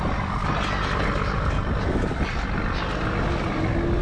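Boat outboard motors running steadily, a continuous low engine drone under a wash of wind and water noise.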